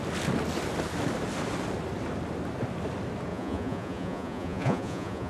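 Wind on the microphone over steady water wash from a passing motor yacht's wake, with a few short sharper splashes.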